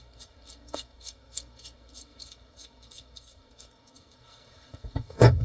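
Small screws being backed out of a folding knife's carbon fiber scale with a small bit driver: a run of faint, quick ticks, about three or four a second. Near the end comes a single loud knock.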